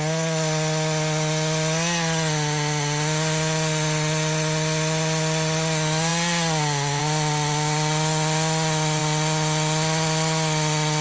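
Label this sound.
chainsaw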